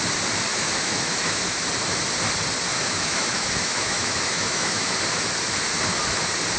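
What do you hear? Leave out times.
Waterfall pouring down a rock face, heard close to the falling water: a steady, even rush of water and spray.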